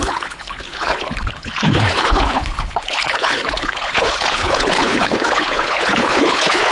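Water sloshing and splashing as a person wades through shallow water with a cast net trailing in it, with heavier splashes of steps from about one and a half seconds in.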